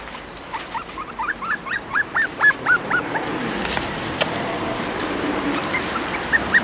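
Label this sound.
puppy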